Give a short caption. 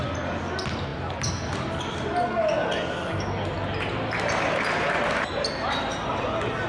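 Live basketball game sound in a gym: a ball bouncing on the hardwood court, short sneaker squeaks and a steady hum of crowd voices.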